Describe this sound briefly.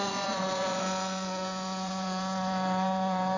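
Small two-stroke petrol engine of a radio-controlled F1 outboard racing boat running flat out with a steady high-pitched buzz.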